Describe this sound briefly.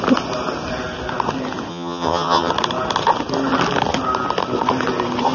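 Hands handling a plastic anime figure up close: rustling and crinkling, with scattered small plastic clicks and taps.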